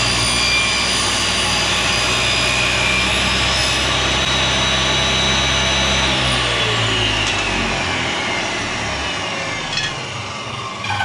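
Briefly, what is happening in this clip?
Table saw running with a steady whine while a thin strip of wood is ripped, fed through with a push stick.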